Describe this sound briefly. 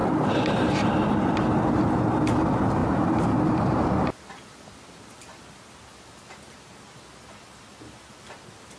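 Wood fire crackling in a hearth, with scattered sharp pops.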